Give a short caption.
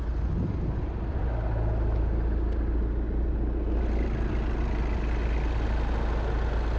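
Volkswagen CC's engine idling steadily, heard loudly while the hood is up.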